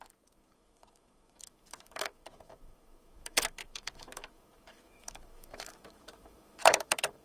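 Clear plastic protective film being peeled off a folding phone and handled, crinkling and rustling in short, scattered bursts. The loudest crinkle comes about a second before the end.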